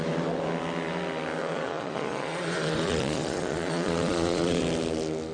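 Speedway motorcycle's single-cylinder 500 cc methanol engine running hard as the bike rides past, rising in pitch and loudness to a peak about four and a half seconds in, then falling away.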